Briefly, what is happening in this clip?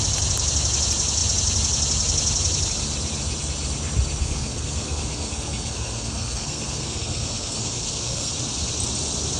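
Crows cawing at a perched hawk.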